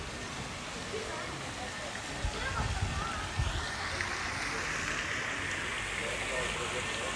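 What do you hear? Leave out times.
Pedestrian street ambience.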